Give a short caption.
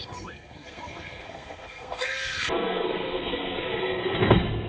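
Electric RC trucks' motors whining as they rev up and down in repeated rising and falling sweeps, with tyre noise on loose dirt and grass.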